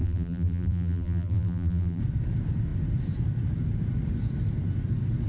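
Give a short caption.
Airliner cabin noise during the take-off roll: a steady, loud, low rumble of the engines and wheels on the runway.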